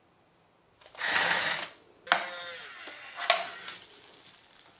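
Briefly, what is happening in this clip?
Huina remote-control toy excavator's electric motors whining with wavering pitch as the arm and bucket move, mixed with the plastic bucket scraping and knocking against a nonstick electric griddle pan. It comes in bursts that stop abruptly several times.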